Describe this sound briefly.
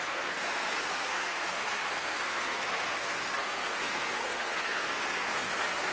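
Large concert audience applauding steadily.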